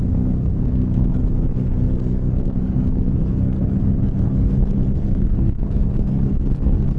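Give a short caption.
Motorcycle engine running at a steady cruise with wind rushing past the microphone.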